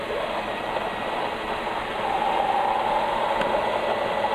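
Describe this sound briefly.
Countertop electric blender running, pureeing a jar of pumpkin soup.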